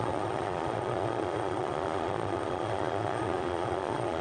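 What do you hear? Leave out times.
Small helicopter running on the ground at idle, a steady loud engine and rotor drone with a constant hum and no change in pitch.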